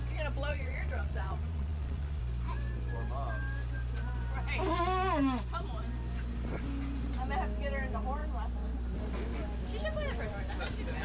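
Sailboat's inboard engine running with a steady low drone while the boat motors along, with people's voices and laughter over it, loudest about four and a half seconds in.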